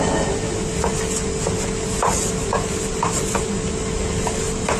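Hands dividing bread dough into pieces on a glazed clay dish: about five short, light taps and knocks spread through the stretch, over a faint steady hum.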